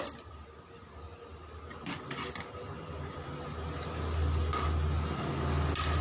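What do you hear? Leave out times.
A metal spoon stirring chicken pieces in coconut-milk curry sauce inside an aluminium rice-cooker pot: irregular scrapes and knocks against the pot, with wet sloshing of the sauce.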